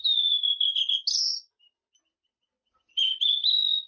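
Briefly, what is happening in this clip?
Songbird known in Indonesia as selendang biru singing two phrases of clear, high whistled notes.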